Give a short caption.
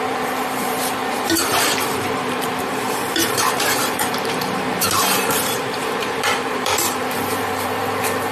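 Metal ladle stirring keema in a pressure cooker pot, with irregular clinks and scrapes against the pot's sides, over a steady low hum.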